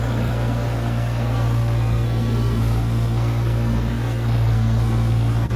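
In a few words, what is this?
excavator engine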